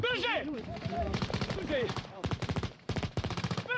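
Bursts of automatic gunfire, many rapid shots a second for about two seconds, with a man's voice calling out just before the shooting starts.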